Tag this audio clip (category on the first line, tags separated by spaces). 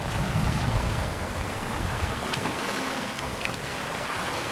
Soundscapes > Nature
waves britanny sea port ocean ushant